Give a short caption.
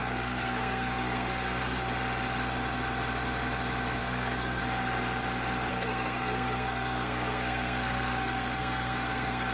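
Kubota L3901 compact tractor's diesel engine running steadily as its BH77 backhoe digs a trench, a constant drone with a steady tone through it.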